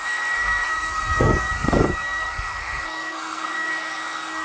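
Deerma DEM-CF30W hair dryer running on its second, high-power mode: a steady high motor whine over rushing air. About one and a half and two seconds in, two brief low rumbles.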